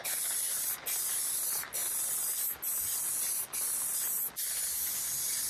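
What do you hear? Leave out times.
Aerosol spray can of satin finish hissing in repeated passes.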